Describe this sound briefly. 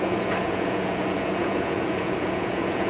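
JCB backhoe loader's diesel engine running steadily while its backhoe arm digs, an unbroken drone with a steady hum.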